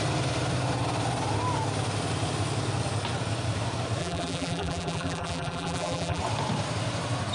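Steady low mechanical hum, like a motor idling, with a few faint clicks.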